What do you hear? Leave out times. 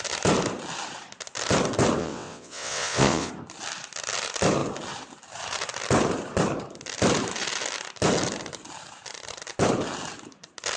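Fireworks going off in rapid succession.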